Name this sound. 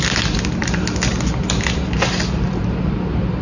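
packaging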